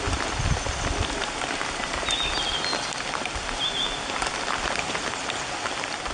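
Steady rain falling, with many scattered drop clicks. A few short, high whistled bird notes come about two and a half and four seconds in. The sound fades out at the very end.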